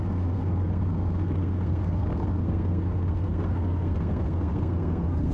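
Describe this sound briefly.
Steady road and engine noise of a car cruising at freeway speed, heard from inside the cabin.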